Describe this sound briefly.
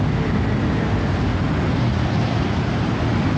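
Airbus A320-216 jet airliner with CFM56 turbofan engines flying over at altitude.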